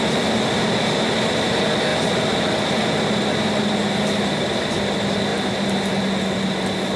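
Cabin noise of an Embraer 190 taxiing, its GE CF34-10E turbofans running at taxi power. A steady rushing hum with a high whine and a low drone, which steps slightly lower about four and a half seconds in.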